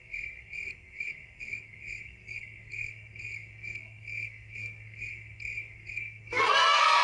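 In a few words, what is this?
cricket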